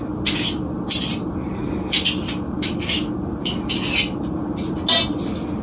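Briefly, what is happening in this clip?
A spoon clinking and scraping against dishes while mayonnaise is spooned into a bowl: scattered light taps.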